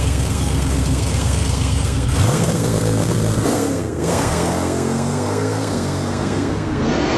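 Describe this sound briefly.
Supercharged Hemi V8 of a Dodge Challenger drag car running near the starting line.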